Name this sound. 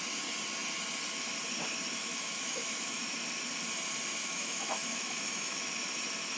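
hot air gun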